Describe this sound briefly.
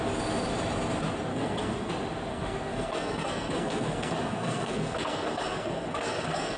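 JR Kyushu 817 series electric multiple unit rolling through yard tracks, its wheels clattering over rail joints and points in irregular clicks.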